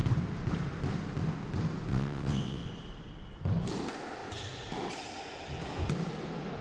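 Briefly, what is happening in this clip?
Squash rally.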